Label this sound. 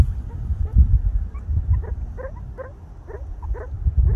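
meerkat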